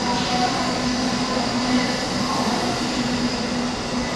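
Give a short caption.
Keikyu 2100-series eight-car electric train passing through a station platform at speed: a steady, loud rolling noise of wheels and running gear, with a steady hum beneath it.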